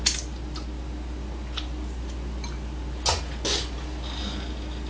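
Handling noises of someone bending down to pick up food dropped on the floor: a few light clicks, then two brief rustling scuffs about three and a half seconds in, over a steady low hum.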